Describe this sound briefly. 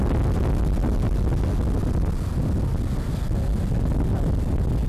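Wind buffeting the camera's microphone, a loud, steady low rumble.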